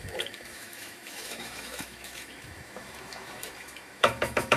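A spoon stirring thick, steaming aşure (wheat pudding) in a large aluminium pot: soft liquid slopping, then a few louder knocks and scrapes of the spoon against the pot near the end.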